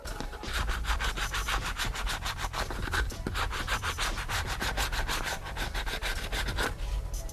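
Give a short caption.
A flap sanding disc held in the hand, rubbed quickly back and forth over the smooth underside of a subwoofer dust cap to scuff it for gluing.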